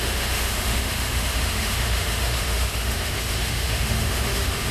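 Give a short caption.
Safari jeep's engine running steadily as it drives along a dirt track, heard from inside the cab as a low, even rumble.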